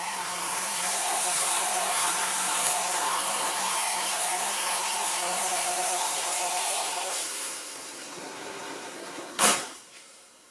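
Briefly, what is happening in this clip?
Steady whooshing machine noise with a hum of several steady tones, like a running motor-driven blower or fan.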